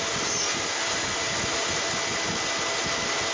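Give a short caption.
A 1 kW Kress 1050 router spindle on an X-Carve CNC machine running at a steady high speed as it cuts holes into an MDF board: an even whine with a steady high tone over a rushing noise.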